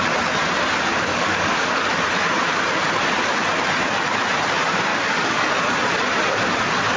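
Floodwater rushing and splashing against a wall, a loud, steady rush of water.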